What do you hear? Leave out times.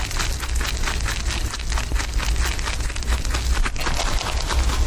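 Young rabbits chewing fresh grass blades close to the microphone: a rapid, continuous crunching with the leaves crackling and tearing as they are pulled, over a steady low rumble.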